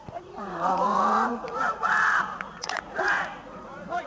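Football players shouting calls to each other across the pitch, several raised voices in turn, with a brief sharp sound just before three seconds in.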